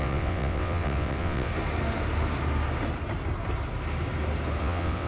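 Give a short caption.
A heavy earthmoving machine's engine running steadily.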